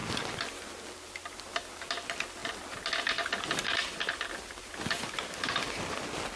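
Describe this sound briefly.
Light metallic clicks and rattles of an RPK machine gun being handled and worked on at its buttstock end, scattered and irregular.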